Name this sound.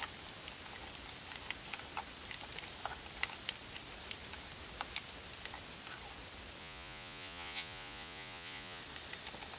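spoon stirring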